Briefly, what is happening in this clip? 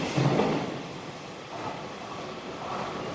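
Long freight train of container wagons rolling past close by, a continuous loud clatter of wheels on rails.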